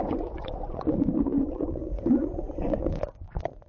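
Muffled underwater sound of seawater moving around a camera dipped in the shallows: low rushing and gurgling with scattered small clicks.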